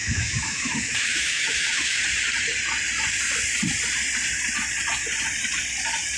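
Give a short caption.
Water gushing from a cutter suction dredger's discharge pipes and splashing into the sea.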